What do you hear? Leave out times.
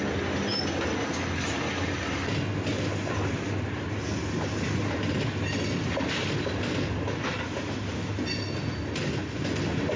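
Freight train of covered hopper cars rolling past close by: a steady rumble of steel wheels on rail, with high wheel squeals that slide in pitch through the first two-thirds.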